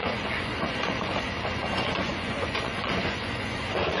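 Wrecked car's crushed metal body being forced off a train, heard under a steady mechanical running sound. Irregular clicks and creaks of metal, with a louder burst of noise about four seconds in.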